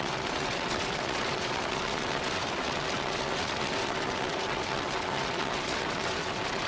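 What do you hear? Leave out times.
Open motorboat's exposed inboard engine running at a steady speed while under way, a constant engine note under a loud, even rush of wind and water.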